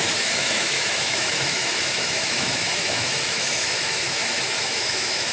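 Water running steadily from a tap into a sink, an even hiss.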